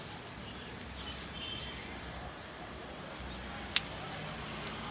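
Outdoor background: a steady low rumble with a few faint, short bird chirps, and one sharp click about four seconds in.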